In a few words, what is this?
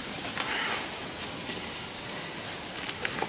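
belt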